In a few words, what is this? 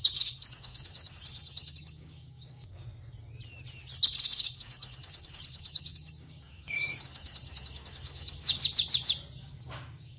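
white-eye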